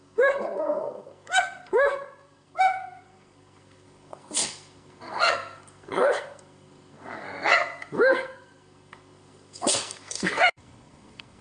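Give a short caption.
A small long-haired Chihuahua barking, about fifteen short barks, one or two at a time, each dropping in pitch, with a steady low hum underneath.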